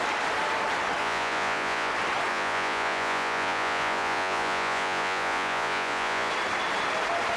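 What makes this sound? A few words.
audience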